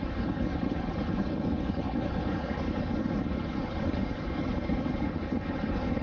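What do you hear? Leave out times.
BMW S1000XR inline-four engine at a steady cruise, an even drone with little change in pitch.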